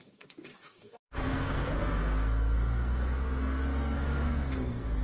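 Motor vehicle engine running steadily and loud, close to the microphone, starting abruptly a little over a second in after a moment of quiet ambience.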